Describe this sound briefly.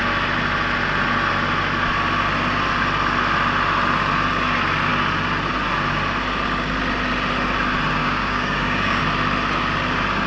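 Compact tractor engine running steadily as the tractor drives along a dirt track.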